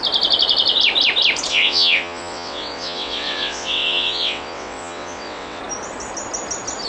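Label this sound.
songbird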